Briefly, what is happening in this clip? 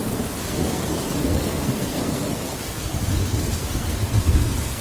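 Steady rain hissing.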